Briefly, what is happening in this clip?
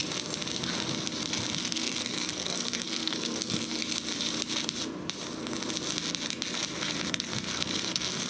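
Stick welding arc from a YesWelder Flux 135PRO at 90 amps burning a 1/8-inch E6011 rod on steel square tube: a continuous, dense crackle. The arc starts off rough, which is put down to the generator powering the welder having to build up voltage before it can deliver full current.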